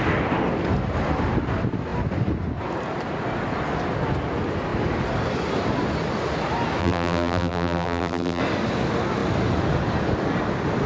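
Steady vehicle noise: a loud, even rumble with no clear pitch.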